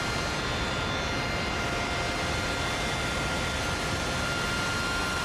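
Car wash air dryer blowers running: a loud, steady rush of blown air with a few faint, steady whining tones in it.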